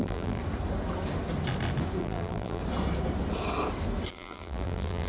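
Cold soba noodles slurped from the dipping cup: two loud slurps about three and four seconds in, with a shorter one near the end. Before them come a few light clicks of chopsticks against the ceramic cup.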